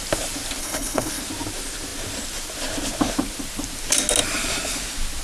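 Hands working at a Singer 413 sewing machine, setting the thread tension and moving folded fabric under the presser foot: scattered light clicks and rustling, with one sharp click about four seconds in and another near the end. The machine itself is not running.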